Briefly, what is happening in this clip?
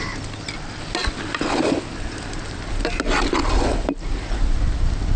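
A long metal spoon scraping and knocking against a large metal cooking pot as cooked noodles are stirred and lifted, in a handful of sharp scrapes and clinks.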